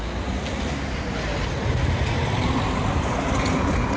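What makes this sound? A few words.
vehicle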